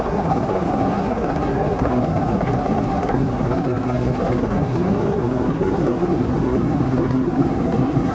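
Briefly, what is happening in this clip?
BR Class 25 diesel-electric locomotive's six-cylinder Sulzer engine idling, a loud, steady drone that holds unchanged throughout.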